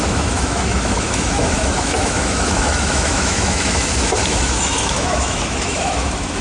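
Steady low rumble of a vehicle with faint voices in the background and two brief knocks.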